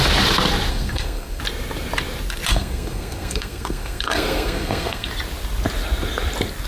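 Scattered soft clicks and taps from a small plastic toy being handled in a child's hands, the sharpest about two and a half seconds in and another about four seconds in.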